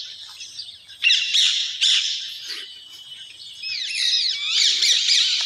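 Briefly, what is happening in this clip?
A flock of birds chirping and squawking together in a dense, chattering chorus.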